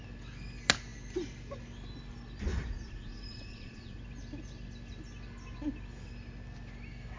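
Flour tortilla slaps during a slap challenge: one sharp smack about a second in and a softer one near the end as a tortilla strikes a face. Birds chirp in the background over a low steady hum.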